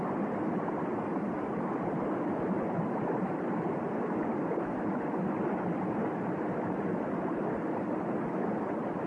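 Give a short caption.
Steady, even rush of fast-flowing water from a river swollen by a storm.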